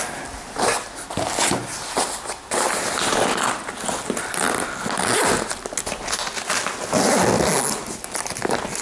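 A fabric backpack being packed and closed: nylon rustling and handling of the bag's contents, then its zipper drawn in several short pulls around the clamshell opening.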